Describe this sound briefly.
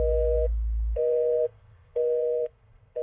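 Telephone busy signal.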